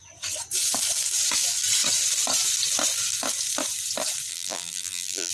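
Minced garlic hitting hot cooking oil in a metal wok and sizzling, the hiss starting suddenly just under a second in and going on steadily. Short clicks sound about three times a second over the sizzle.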